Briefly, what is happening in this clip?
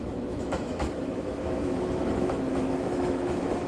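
JR 115-series electric train pulling away and passing close by: a motor hum rising in pitch as it accelerates, with the wheels clicking over rail joints.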